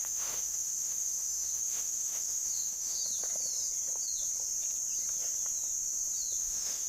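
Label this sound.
insects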